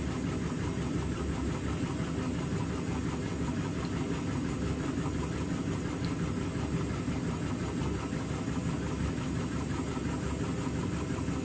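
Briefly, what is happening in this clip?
Indesit front-loading washing machine running, its motor turning a drum full of foamy laundry with a steady hum; it is in a suds lock, with too much foam in the drum keeping it from spinning up properly.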